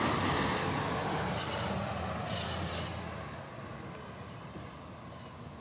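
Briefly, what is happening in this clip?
Fire apparatus siren wailing.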